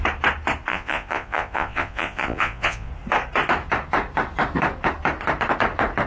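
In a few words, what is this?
hammer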